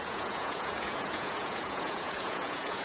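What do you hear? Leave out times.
Steady rain falling, a dense, even hiss with no single drops or gusts standing out.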